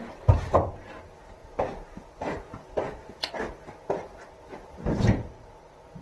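A series of short household knocks and thumps: an egg carton set down on a kitchen counter early on, footsteps, and a refrigerator door pulled open about five seconds in.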